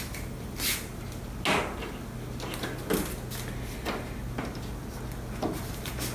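Plastic retaining clips on the edge frame of an LED TV panel being unhooked by hand one after another: a string of sharp plastic clicks and snaps, the loudest about one and a half seconds in.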